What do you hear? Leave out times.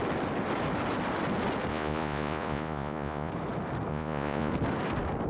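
Steady wind rushing and buffeting the microphone on the open deck of a moving cruise boat.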